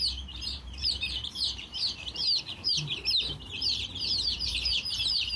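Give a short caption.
A brood of young chicks peeping continuously: a dense stream of short, high-pitched peeps from many birds at once, overlapping without pause.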